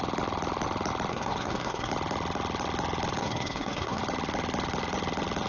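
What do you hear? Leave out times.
Miniature four-stroke water-cooled gasoline model engine running steadily at a fast idle, a rapid even firing rhythm with light mechanical clatter.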